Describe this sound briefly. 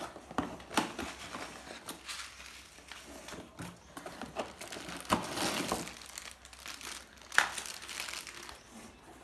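Unboxing a Dell laptop: the cardboard box's flaps being opened and handled, with plastic packaging bags crinkling. Irregular rustles, scrapes and light knocks.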